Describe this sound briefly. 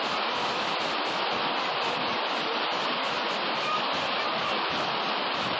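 Heavy rain falling: a loud, steady, even hiss with no letup.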